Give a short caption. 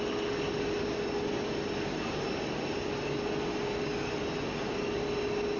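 Stretch film winding machine running, a steady mechanical drone with one constant tone.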